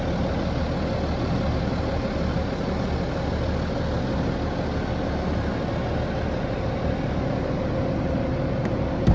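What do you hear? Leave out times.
BMW 330d's three-litre straight-six diesel, fitted with a 340i exhaust, idling steadily.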